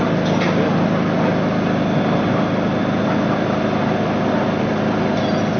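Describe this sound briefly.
Mobile crane's diesel engine running steadily while it holds a large Archimedean screw on its hook.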